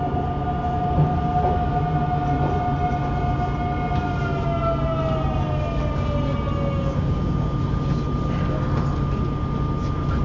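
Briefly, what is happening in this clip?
Mitsubishi GTO-VVVF inverter and traction motors of a Yokohama subway 3000A train: a steady electric whine over the rumble of wheels on rail.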